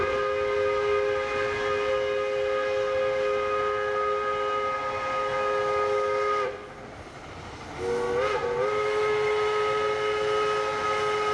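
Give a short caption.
Steam locomotive whistle, from a geared logging locomotive approaching on the line, blowing long blasts over a low rumble.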